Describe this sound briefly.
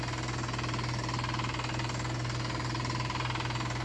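Epiroc ROC D40 crawler drill rig running under load, its top-hammer rock drill hammering rapidly and steadily into rock over a constant low engine hum.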